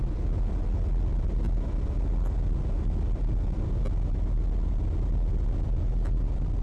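Steady drone of a Eurofox light aircraft's engine, propeller and airflow, heard through the cockpit intercom during an approach with full flap and a sideslip. A few faint short clicks sound over it.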